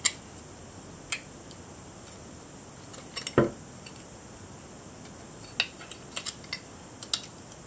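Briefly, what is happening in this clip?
Small pliers working a scale cut from tin-can metal, bending down its corners: a scatter of short, sharp metallic clicks and taps at irregular intervals.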